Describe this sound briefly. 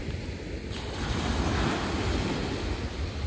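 Small sea waves breaking and washing up a sandy beach.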